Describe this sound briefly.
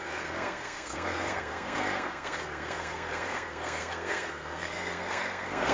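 Hero Xpulse 200 4V's single-cylinder engine running under load on a rough off-road trail, the revs rising and falling with the throttle.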